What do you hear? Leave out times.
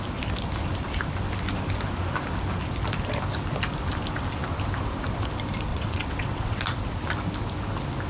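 Cats eating dry cat food: faint chewing and crunching, with scattered short clicks, a few of them louder.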